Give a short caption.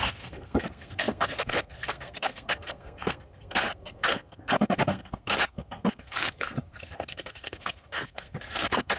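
Hand tools scraping, scratching and tapping in wet mortar mix, irregular strokes throughout.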